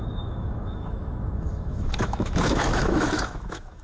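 Car road and engine rumble, then about two seconds in a loud scraping crash lasting over a second as a car's body grinds along another car's side in a sideswipe collision.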